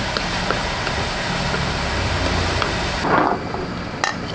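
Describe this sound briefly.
Pan of tteokbokki broth boiling with a steady hiss as a ladle stirs in the gochujang sauce.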